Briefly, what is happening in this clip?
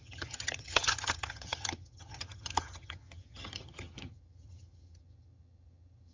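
Soap bar wrappers being torn open and crinkled by hand. The rustling and tearing come in bursts with quieter pauses between them, and a few single light knocks fall in the pauses.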